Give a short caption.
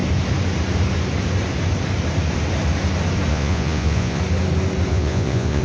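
Raisin processing machinery running: conveyors, a grading machine and an optical colour sorter give a steady, loud mechanical hum with a low drone under a hiss.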